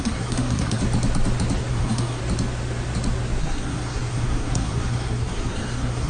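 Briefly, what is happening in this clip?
Scattered clicks of a computer keyboard and mouse, some in quick runs and others alone with pauses between, over a low steady hum.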